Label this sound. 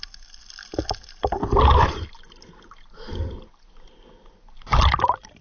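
water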